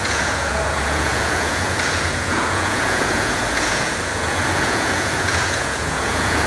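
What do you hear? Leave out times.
Air-resistance rowing machine's fan flywheel whooshing under a fast, hard pull.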